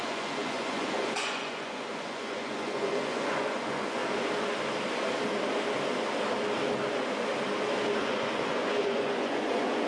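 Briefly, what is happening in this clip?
Gateway Arch tram capsule running along its track inside the arch leg, heard from inside the capsule.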